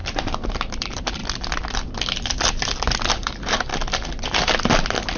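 Foil wrapper of a Topps Inception baseball card pack being torn open and crinkled by hand. It crackles irregularly, louder from about one and a half seconds in, with one sharp crackle near the end.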